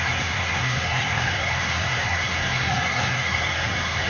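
Bucket truck's engine running at a steady idle, a constant low drone with no change in speed.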